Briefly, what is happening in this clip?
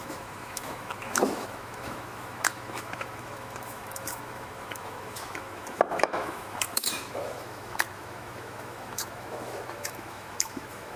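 Close-miked eating: chewing and biting, with irregular sharp clicks and clinks of a metal spoon against ceramic bowls, over a faint steady hum.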